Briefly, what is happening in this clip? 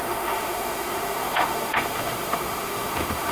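Irregular light clicks and taps from a pet gray squirrel moving about on a wooden cage shelf.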